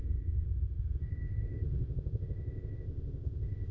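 Scion FR-S flat-four engine idling through a Tomei unequal-length header just after starting, its speed wavering a little around the middle. A car's warning chime beeps evenly four times over it, about once every second and a bit.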